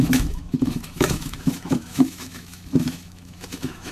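Clear plastic shrink-wrap crinkling and crackling in gloved hands as a trading card box is unwrapped, in irregular short bursts.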